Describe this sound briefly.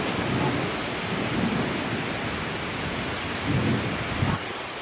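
Heavy rain pouring steadily in a thunderstorm.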